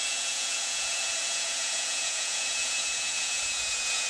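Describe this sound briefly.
Corded electric drill mounted on a timber-framing boring machine, running steadily at full speed as it bores into a timber beam: an unbroken high motor whine over the noise of the bit cutting.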